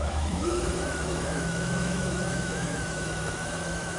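Electric drive of a radio-controlled Zetros 6x6 truck whining steadily as it drives through grass, with a slightly wavering high tone over a lower hum; it starts under a second in and eases off near the end.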